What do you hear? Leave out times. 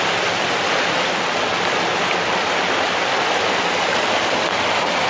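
Steady rushing of a shallow spring creek flowing over mud flats, with a few faint ticks over it.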